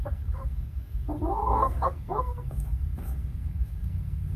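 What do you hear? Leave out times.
Hens clucking in short runs of calls: a brief cluck.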